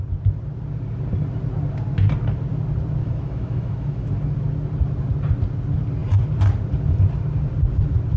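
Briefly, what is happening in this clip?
Kitchen knife being forced into the hard rind of a whole acorn squash.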